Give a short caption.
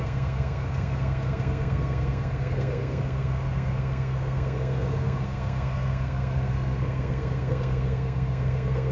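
Diesel engine of a Mercedes-Benz 608 truck, heard from inside the cab, running at a steady pace under way: a constant low drone with no gear changes or revving.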